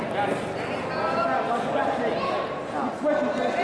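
Voices of several people talking and calling out at once, with no other distinct sound standing out.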